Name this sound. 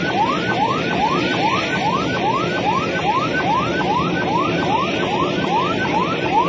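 siren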